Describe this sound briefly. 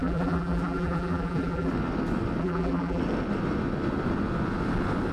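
Sport motorcycle running at steady high revs at about 120 km/h, under a heavy rush of wind on the microphone.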